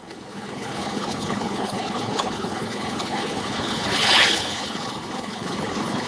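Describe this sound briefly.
Auto-rickshaw (tuk-tuk) engine running steadily, heard from inside the cab with road noise.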